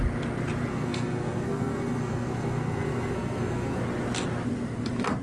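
Steady low machine hum with a few sharp clicks, the loudest about five seconds in.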